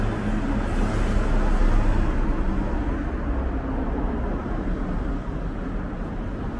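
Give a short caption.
Road traffic.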